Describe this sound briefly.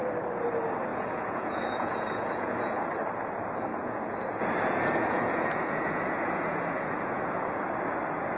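Steady city street and traffic noise around a vintage tram moving slowly on a curve.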